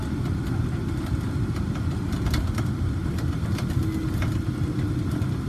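Cabin ride noise of a Von Roll Mk III monorail car running along its guideway: a steady low rumble with a few light clicks.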